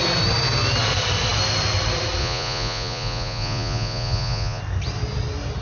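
Parrot AR.Drone 2.0 quadcopter in flight: the high whine of its four brushless motors and propellers, wavering in pitch as it manoeuvres, with a sharp dip and glide back up about five seconds in. It fades over the second half as the drone flies away.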